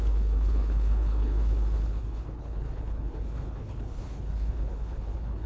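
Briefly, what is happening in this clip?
Wind buffeting the microphone.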